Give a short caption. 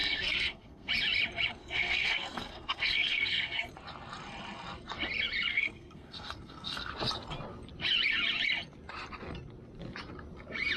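Spinning reel cranked in short spurts while retrieving a lure.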